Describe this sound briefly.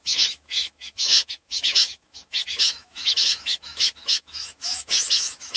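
Snipe calling.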